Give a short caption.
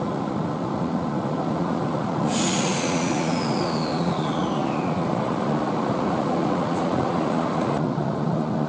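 Tokyo Metro Ginza Line 1000-series subway car running, heard from inside the car, a steady rumble and rattle of wheels and motors.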